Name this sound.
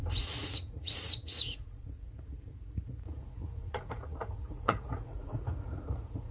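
steam whistle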